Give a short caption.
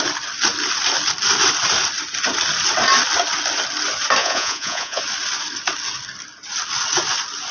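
A few scattered knocks and taps from a cardboard box and its contents being handled.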